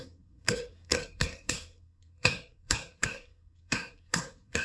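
A hammer strikes the loosened shaft nut at the bottom of a Fox 36 fork leg again and again to pop the seal and free the lowers. There are about a dozen sharp blows, mostly in quick groups of three, each with a short metallic ring.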